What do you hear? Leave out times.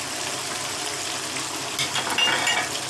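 Chicken karahi masala sizzling steadily in oil in a karahi on a high flame, the stage where the masala starts to release its oil. A spatula scrapes and knocks against the pan in a few short bursts.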